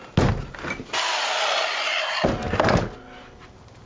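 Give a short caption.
Hand file rasping on a steel bar clamped in a bench vise, in long runs of quick, even strokes with short pauses, to flatten the bar's rough hand-sawn face.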